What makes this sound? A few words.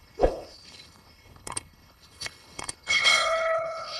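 tractor engine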